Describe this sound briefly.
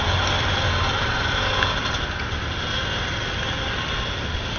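Snowmobile engine running steadily.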